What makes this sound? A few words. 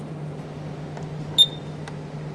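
alarm keypad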